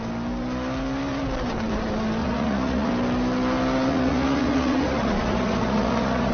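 Car engine accelerating through the gears: its pitch climbs, drops at a gear change about one and a half seconds in and again about four and a half seconds in, then holds steady.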